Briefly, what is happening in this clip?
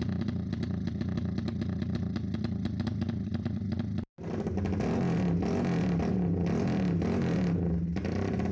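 Motorcycle engines running through loud aftermarket BSS exhausts, heard in cut-together clips. First comes a long, steady high-revving run.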